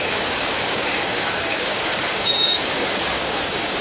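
Steady rushing noise of a river passenger boat underway, its engine and the water along the hull blending into one even roar. A brief high-pitched tone sounds about halfway through.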